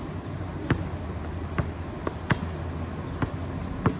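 Basketball being dribbled on an outdoor asphalt court: about seven sharp bounces, unevenly spaced, roughly one or two a second.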